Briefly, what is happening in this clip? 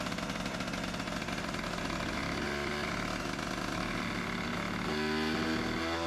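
100cc 2Fast-kitted Minarelli AM6 two-stroke single running on a roller dyno: it holds steady revs.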